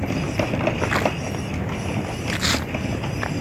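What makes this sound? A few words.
footsteps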